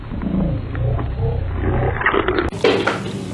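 A deep, muffled roar-like growl, edited in abruptly over the footage. It cuts off suddenly about two and a half seconds in and is followed by a short sharp burst.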